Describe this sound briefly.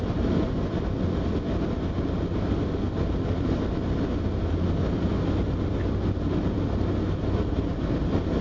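Freight train running, a steady noise with a constant low hum underneath.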